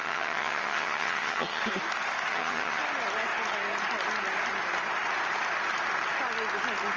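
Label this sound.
applause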